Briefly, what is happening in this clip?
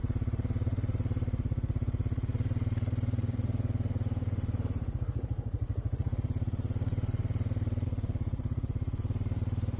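A small motor vehicle's engine running steadily at low speed, a continuous low drone whose note strengthens in spells a few times before settling back.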